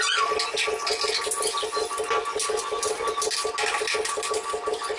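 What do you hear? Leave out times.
A toothbrush scrubbing a white plastic soap dish and sink caddy, making irregular scratchy rubbing strokes with a few light plastic knocks, over a steady hum.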